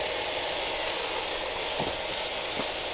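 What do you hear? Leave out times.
Chainsaw cutting through logs, the sound shifting abruptly in several places, with a few sharp knocks.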